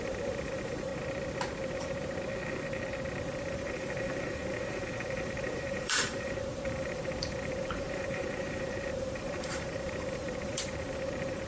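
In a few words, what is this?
room hum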